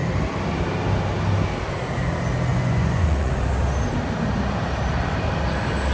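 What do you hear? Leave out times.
Engine of a rear-loader garbage truck running as it drives up the street, its note shifting a few times and growing gradually louder as it approaches.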